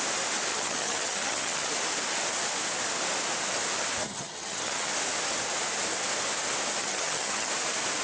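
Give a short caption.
Steady rush of fast-flowing, muddy water over rocks and a waterfall pouring down.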